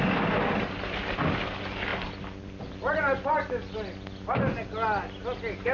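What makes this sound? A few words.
car engine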